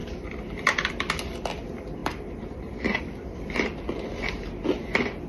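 Close-up biting and chewing of crisp Coca-Cola Oreo sandwich cookies: a quick cluster of crunches about half a second in, then a run of softer, regular chews.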